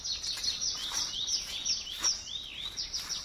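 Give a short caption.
Songbirds singing.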